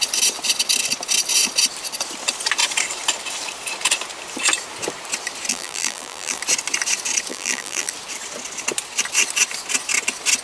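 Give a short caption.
A hand carving chisel paring and scraping a wooden kuksa blank held in a vise: a run of short, irregular cutting strokes and scrapes.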